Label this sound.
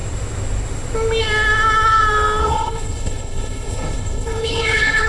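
cat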